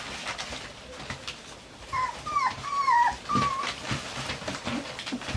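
Cocker spaniel puppies whimpering: four short, high whines about halfway through, some dropping in pitch at the end. Rustling newspaper under the puppies' feet as they scuffle.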